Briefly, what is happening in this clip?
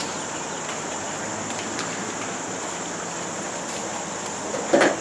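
Steady outdoor background hiss under a constant high-pitched drone.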